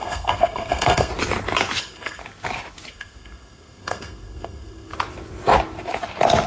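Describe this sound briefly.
Unboxing handling noises: scattered quiet rustles and taps of packaging being handled.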